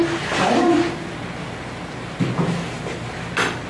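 A brief wordless vocal sound in the first second, then a soft knock and, near the end, a single sharp click of mini nail clippers closing during a dog's foot trim.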